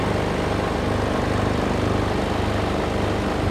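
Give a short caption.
Mercedes Actros 2545 tractor unit's 450 bhp Euro 6 straight-six diesel idling steadily.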